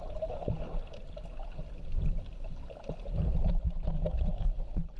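Underwater sound picked up by an action camera in its waterproof housing: a muffled, uneven rumble of water moving against the housing, swelling now and then, with a few sharp clicks.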